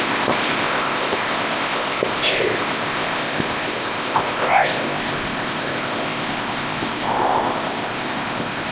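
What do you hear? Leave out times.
Steady, even rushing hiss like running water.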